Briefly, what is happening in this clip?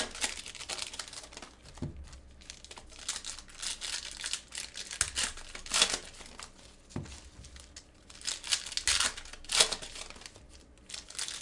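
Foil wrappers of Panini Mosaic basketball card packs crinkling and being torn open by gloved hands, with the cards slid out and handled. Irregular bursts of crinkling and ripping come and go throughout.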